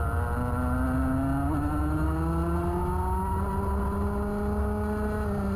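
Rotax Max 125cc single-cylinder two-stroke kart engine heard onboard, accelerating out of a corner: its pitch climbs steadily for about five seconds, then eases back slightly near the end as the kart approaches the next bend.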